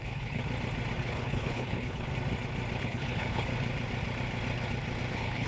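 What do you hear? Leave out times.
1989 Kawasaki Ninja GPX750R's inline-four engine idling steadily.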